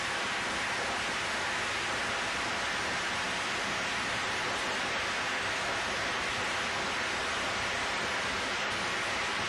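Ground fountain firework spraying sparks: a loud, steady hissing rush.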